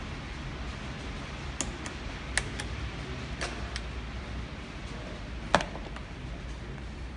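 Model passenger train rolling along the layout's track: a low steady rumble with a handful of sharp, irregular ticks, the loudest about six seconds in.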